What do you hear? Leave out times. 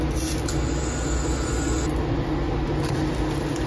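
Stainless steel frying pan and its glass lid.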